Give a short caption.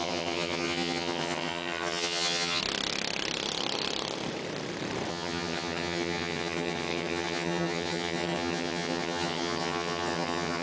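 Minibikes' small single-cylinder Tecumseh engines running as the group rides along.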